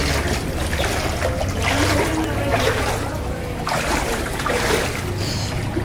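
Muddy floodwater sloshing and splashing in repeated surges about once a second as someone wades through it, over a steady low rumble.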